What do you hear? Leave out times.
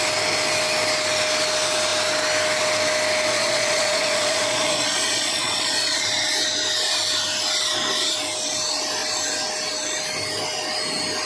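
Handheld electric paint sprayer running while spraying paint: a steady motor whine under a hiss of spray.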